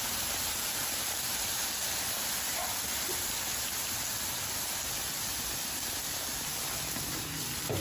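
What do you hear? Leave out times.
Venison burger patties sizzling on a hot Blackstone flat-top griddle, a steady frying hiss that slowly fades.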